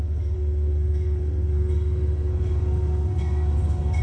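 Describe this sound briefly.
Amtrak Genesis P32AC-DM diesel locomotive 702 approaching with its passenger train.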